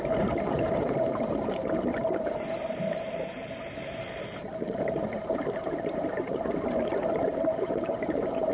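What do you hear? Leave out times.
Scuba diver breathing underwater through a regulator.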